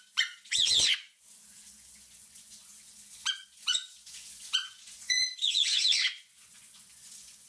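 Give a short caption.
Black-headed caiques calling excitedly.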